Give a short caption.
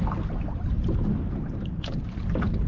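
Wind rumbling on the microphone and water sloshing against a small boat's hull on rough sea, with scattered knocks and clicks.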